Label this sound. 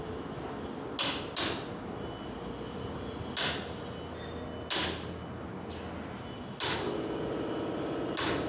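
hammer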